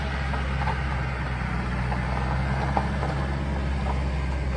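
Pickup truck driving, its engine a steady low hum.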